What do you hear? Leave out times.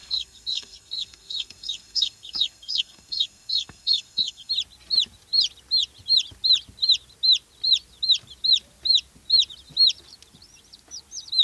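Silver Laced Wyandotte chicks peeping.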